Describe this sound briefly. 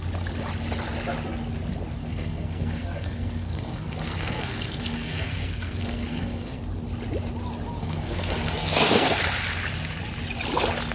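Small waves washing up on the shoreline right by the microphone, coming in as irregular splashing surges.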